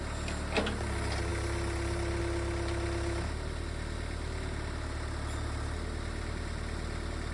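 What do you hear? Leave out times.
Cat 307 excavator's diesel engine running steadily, its note shifting a few times as the hydraulics take and release load.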